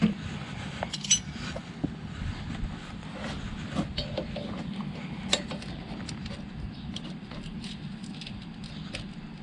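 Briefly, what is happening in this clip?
Scattered sharp metal clinks and taps, a few ringing briefly, as a flathead screwdriver pries the pushrod cover clips out of a Harley-Davidson Ironhead Sportster engine and the small steel parts knock together. A steady low hum runs underneath.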